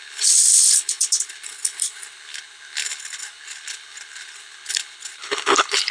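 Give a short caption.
Fresh vegetables and bean sprouts rustling and crackling in short bursts as they are laid by hand into a shallow pot.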